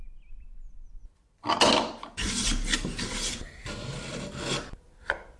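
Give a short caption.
Steel cutter of a fenced hand grooving tool scraping along a wooden board as it cuts a groove: runs of quick rasping strokes.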